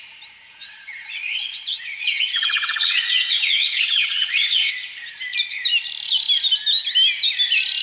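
Many small birds chirping and twittering together, with a fast buzzing trill that comes in about two and a half seconds in and again near the end.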